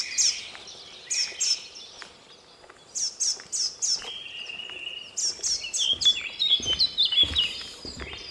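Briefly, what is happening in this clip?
Songbirds singing: a string of varied chirps, whistled phrases and quick trills, some notes repeated rapidly several times in a row.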